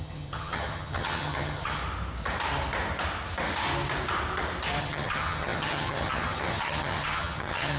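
Table tennis rally: the celluloid ball clicking sharply off the rubber paddles and the Donic table top in a steady back-and-forth, about three hits a second, starting just under half a second in.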